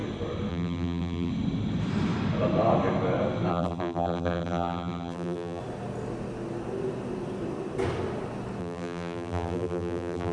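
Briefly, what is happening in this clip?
Indistinct voices of people talking in a workshop, over a steady background hum.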